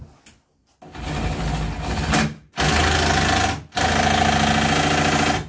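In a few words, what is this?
power drill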